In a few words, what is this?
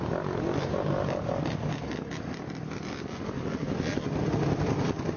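ATV engine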